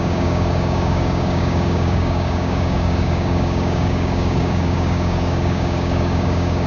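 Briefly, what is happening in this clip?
Small aircraft's piston engine and propeller running steadily at cruise, heard from inside the cabin: a constant hum made of many steady tones, unchanging in pitch and loudness.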